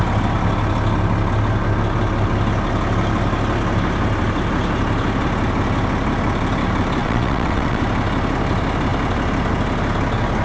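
Detroit Diesel engine of a 1999 Oshkosh 4x4 plow truck idling, a steady low hum heard from inside the cab.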